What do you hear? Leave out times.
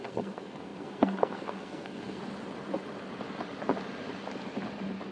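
2018 Porsche Cayenne Turbo driving slowly along a gravel track: tyres crunching over loose stones with scattered sharp clicks, over a steady low hum.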